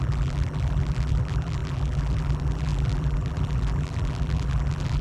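Steady rush of water from Buckingham Fountain's jets falling and splashing into its basin, an even hiss with a strong deep rumble underneath.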